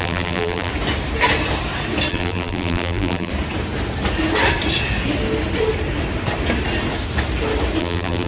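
Freight train's hopper cars rolling past close by: a steady rumble of steel wheels on the rails, with occasional short squeals and a few brief clanks.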